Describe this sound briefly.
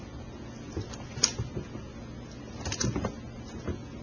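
Kittens scampering and pouncing on a carpeted floor: scattered soft thumps and clicks at irregular intervals, over a faint steady low hum.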